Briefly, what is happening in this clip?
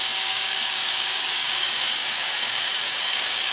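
Corded electric hair clippers running steadily as they cut hair close on the back and sides of a head, a constant hum with a hiss that does not break.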